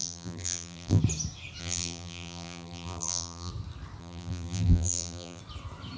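Small birds chirping over and over in short, high, falling notes, with a sharp click about a second in.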